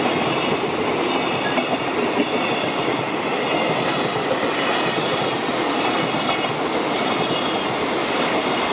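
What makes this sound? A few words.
freight train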